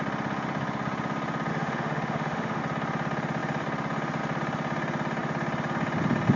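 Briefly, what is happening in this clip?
A steady machine drone like an idling engine.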